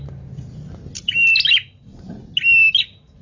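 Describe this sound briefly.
Red-headed prenjak, a tailorbird (cinenen), calling noisily.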